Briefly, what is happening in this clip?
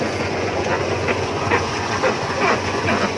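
Water splashing and running in a shallow pond.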